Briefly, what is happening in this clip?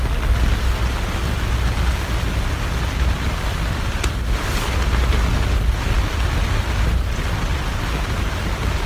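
Steady rain falling on the tent fly, heard from inside the tent.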